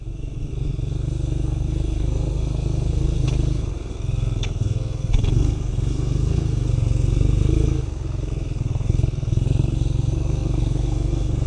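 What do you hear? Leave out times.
ATV engine running as it rides along a wet, rocky dirt trail.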